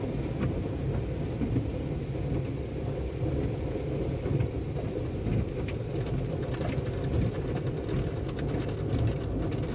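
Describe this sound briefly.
Automatic cloth car wash heard from inside the car: water spray pattering on the glass and body over a steady machinery hum, with cloth strips brushing across the car.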